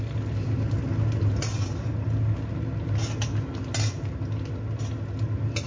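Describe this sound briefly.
Metal spoon scraping and clinking against a wok while sweet and sour pork is served onto a hot sizzler plate, which sizzles steadily. Several sharp clinks are spread through.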